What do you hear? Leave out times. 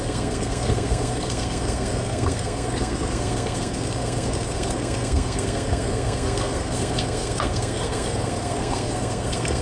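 Breaded tilapia fillets frying in oil in a skillet: a steady sizzle with a few sharp pops.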